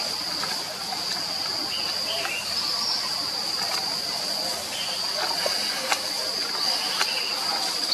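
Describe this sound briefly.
An insect, cricket-like, keeps up a steady high-pitched drone in the background.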